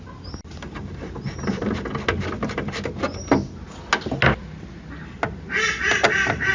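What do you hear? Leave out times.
Plastic back cover of an old Panasonic CRT television being fitted onto the set and screwed down: repeated knocks, clicks and scraping of the plastic casing.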